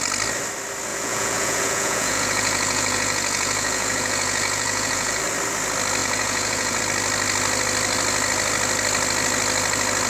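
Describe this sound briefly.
Diesel engine of heavy construction machinery idling steadily with an even hum.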